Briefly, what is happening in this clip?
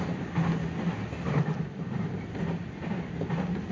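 Electric commuter train running at speed, heard from just behind the driver's cab: a steady rolling rumble with frequent clicks of the wheels over the rails.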